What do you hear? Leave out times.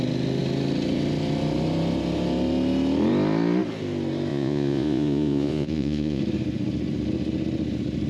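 Sport quad engine running hard.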